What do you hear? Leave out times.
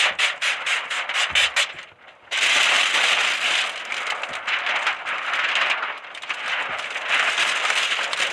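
Plastic car window-tint film crinkling and rustling as it is handled and pulled at a car's side window.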